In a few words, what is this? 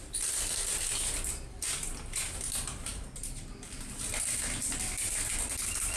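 handling noise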